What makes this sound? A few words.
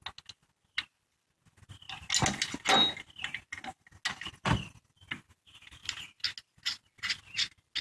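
ratchet wrench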